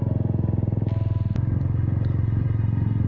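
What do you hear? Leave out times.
Motorcycle engine running steadily while the bike cruises along a wet road, its firing pulses coming fast and even.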